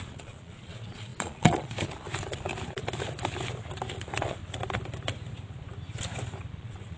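Scattered light knocks and rustles, with one sharper knock about one and a half seconds in, over a low steady rumble.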